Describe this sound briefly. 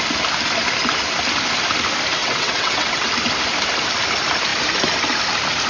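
Shallow mountain stream running and trickling over rocks: an even, steady rush of water with no change in level.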